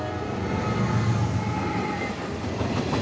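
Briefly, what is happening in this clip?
Norfolk Southern freight train led by an EMD GP60 and two more diesel locomotives.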